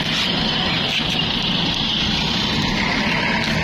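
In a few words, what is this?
traffic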